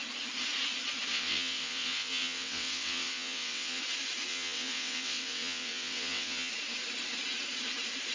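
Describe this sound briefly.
Shop-built vapour blaster in use: a steady hiss of compressed air and water slurry jetting from the brass blast nozzle onto a painted metal part, over a steady low hum.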